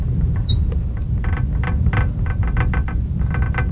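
Marker writing on a glass lightboard: a quick, uneven run of faint squeaks and taps as the tip moves across the glass letter by letter, over a low room hum.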